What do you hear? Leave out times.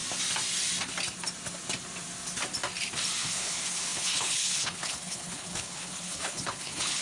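1996 Hang riveter three-ring binder machine running: a steady motor hum under rapid mechanical clicks and knocks.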